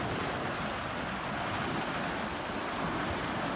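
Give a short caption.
Ocean waves breaking and washing on the shore.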